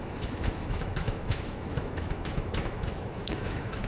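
A tarot deck being shuffled by hand: a soft, quick run of card clicks, with one sharper snap about three and a half seconds in.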